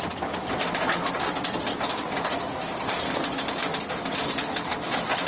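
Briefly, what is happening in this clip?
Small tourist train running steadily along its track, heard from an open passenger car: a continuous engine drone mixed with rattling from the car and wheels.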